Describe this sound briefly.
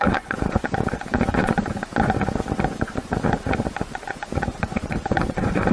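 Mountain bike rattling and clattering over a bumpy dirt trail, with tyre noise and irregular knocks from the frame and chain, and a few heavy jolts.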